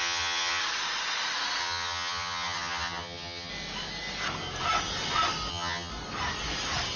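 Electric drill whining down after boring through a brass ferrule on a wooden handle, its pitch falling until it stops about three seconds in. A few light knocks follow a little later.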